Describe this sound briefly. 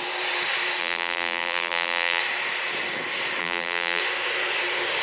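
Boeing 747-400 freighter's four turbofan engines at taxi power as the jet taxis close past.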